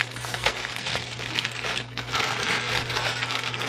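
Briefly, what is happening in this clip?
Plastic bag of dry wide egg noodles crinkling and rattling as the noodles are shaken out of it into a slow cooker.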